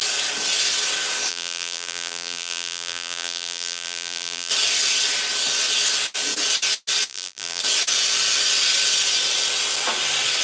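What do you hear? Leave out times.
A high-velocity pet dryer blowing air through its hose: a steady rush of air over a constant motor whine.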